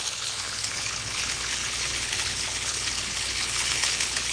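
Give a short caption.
Salmon fillets sizzling steadily as they fry in oil in a nonstick pan.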